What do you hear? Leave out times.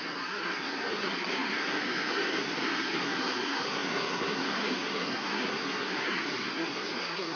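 Steady background noise.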